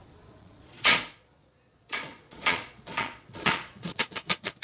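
Knife chopping a red onion on a plastic cutting board. A single loud cut comes about a second in, then strokes about twice a second, quickening into rapid chopping near the end.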